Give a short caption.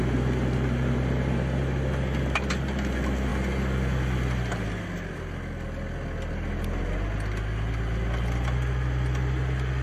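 Large farm tractor's diesel engine running.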